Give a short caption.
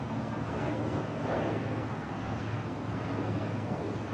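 Outdoor engine noise: a steady rumble.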